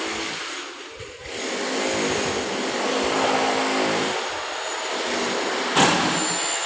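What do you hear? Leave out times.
Electric power tool running steadily with a motor whine.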